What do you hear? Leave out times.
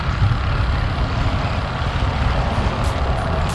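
Wind buffeting the camera microphone with a steady low rumble, over small waves washing onto a shelly beach.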